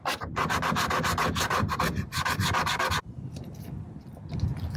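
A plastic card scraped hard back and forth over a vinyl registration-number decal and its transfer tape on a kayak's hull, squeegeeing it down so it sticks: a quick run of rasping strokes, about five a second, that stops abruptly about three seconds in.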